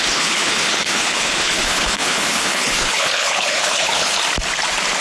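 Rainwater running steadily along a small drainage channel in heavy rain. Two sharp taps break in, a faint one about a second in and a louder one near the end.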